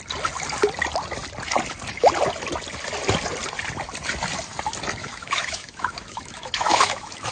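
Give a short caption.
Two otters playing in a pool: water splashing, sloshing and trickling, with irregular sharp splashes.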